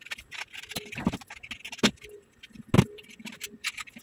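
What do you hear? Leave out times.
Metal bed frame being handled during assembly: scattered knocks and clicks of the steel frame and headboard.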